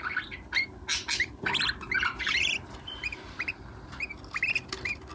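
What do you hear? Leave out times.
Parrot chicks in a wooden nest box giving short, raspy chirping calls in repeated runs, with a few sharp clicks from the box.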